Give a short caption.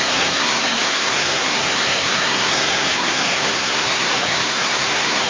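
Small mountain-creek waterfalls, water cascading over rock ledges with a steady rush.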